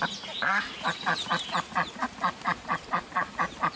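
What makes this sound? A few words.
duck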